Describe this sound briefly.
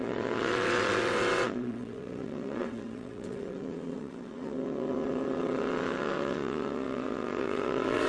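Aston Martin Vantage GT4 V8 racing engine heard from inside the cockpit at speed, its pitch rising and falling as the car lifts and accelerates.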